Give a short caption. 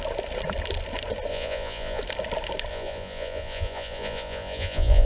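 Water heard through a camera recording underwater on a coral reef: a steady muffled hiss with many small clicks.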